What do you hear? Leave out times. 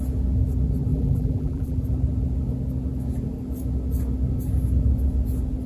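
Fine paintbrush stroking oil paint along a plastic model part, a faint soft scratching with scattered small ticks, over a steady low hum.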